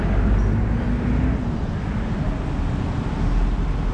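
Street traffic: cars driving past close by, engines running with a steady low rumble, one engine note rising slightly about a second in.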